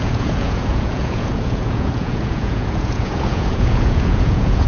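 Wind buffeting the microphone over the steady wash of the sea, with surf breaking on the reef.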